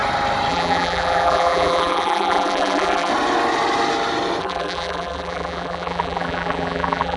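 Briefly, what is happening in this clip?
Helibras HM-1 Pantera (AS565 Panther) military helicopter taking off: a loud, steady turbine whine with a rapid rotor beat.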